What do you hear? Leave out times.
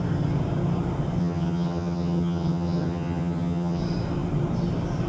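Steady mechanical hum from a JNR 185 series electric train standing at the platform with its equipment running, while its destination rollsign turns. Fainter higher sounds come and go above it.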